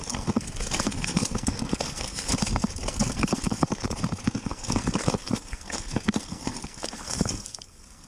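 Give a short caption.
Mountain bike descending a rough downhill trail: steady clattering and knocking of the frame, chain and tyres over rocks and roots, with heavy rumble.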